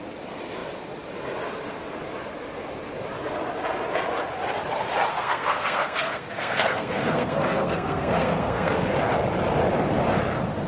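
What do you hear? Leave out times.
Jet engines of KAI T-50B Golden Eagle trainers, each with a single General Electric F404 turbofan, roaring past in low display passes.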